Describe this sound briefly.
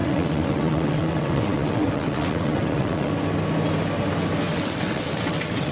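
Long-reach demolition excavator running steadily with an engine drone, its hydraulic jaw attachment crunching and tearing through reinforced concrete slabs, with scraping and clattering of concrete and rebar.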